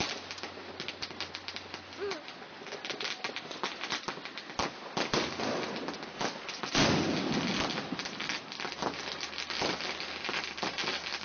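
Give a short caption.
Fireworks going off: a dense, unbroken crackle of many small bangs.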